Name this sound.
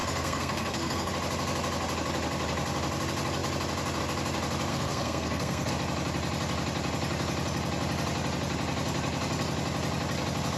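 diesel engine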